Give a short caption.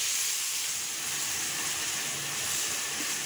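Minced mutton sizzling in oil in an aluminium pot while it is stirred with a spatula.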